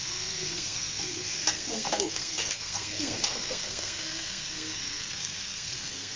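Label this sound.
frying food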